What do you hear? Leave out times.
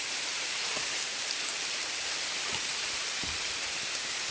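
Heavy rain falling on a river: a steady hiss of rain with a few short, louder knocks of close drops or hits scattered through it.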